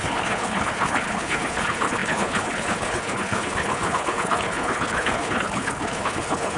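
A narrow-gauge steam train running in the distance, with a steady rumble and the faint clatter of its wheels over rail joints.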